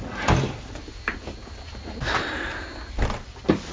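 A few light knocks and clunks from a heavy cast-iron turbocharger being handled on a desk mat, with a short rustle a little past the middle.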